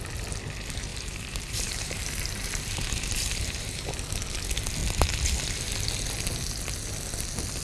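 Boiled potato rounds sizzling steadily in hot oil in a non-stick frying pan, a little louder from about one and a half seconds in.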